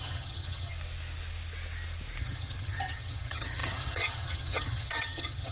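Sliced onions and green chillies frying in oil in a heavy black kadai with freshly added chilli powder and turmeric, a quiet sizzle, while a metal spatula stirs and scrapes the pan, clinking against it several times in the second half.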